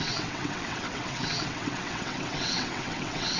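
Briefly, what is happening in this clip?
Wetland ambience: a steady high-pitched insect drone that pulses on and off.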